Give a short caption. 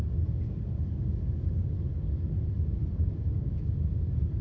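Steady low cabin rumble of a Boeing 747-8 on its landing approach: engine and airflow noise heard from inside the passenger cabin.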